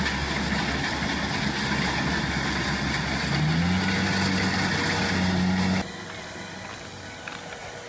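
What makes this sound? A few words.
combine harvester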